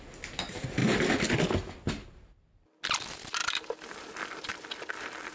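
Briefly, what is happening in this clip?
Cloth rag rubbing and wiping across a vinyl snowmobile seat.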